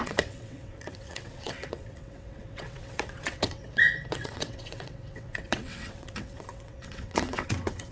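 Plastic wire-harness connectors being handled and plugged into a refrigerator control board: irregular clicks and knocks, with a brief high chirp about halfway through.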